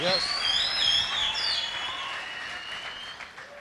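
Congregation reacting with high whistles that glide up and down over a light wash of applause and crowd noise, fading toward the end.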